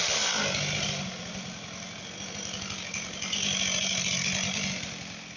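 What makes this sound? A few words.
chainsaw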